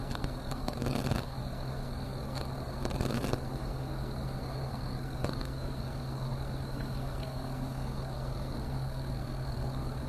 Appleton, WI, USA - Crickets Behind Warch
Humming of some machine powering Warch throughout. Frequent crackles from the recording device. This is on the path that goes below Warch towards Trever. Unclear how many crickets there are.